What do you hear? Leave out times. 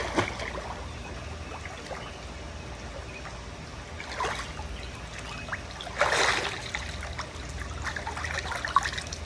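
A person plunging off a diving board into a swimming pool.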